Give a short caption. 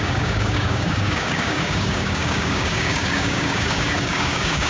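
Water running and trickling steadily, over a low steady hum.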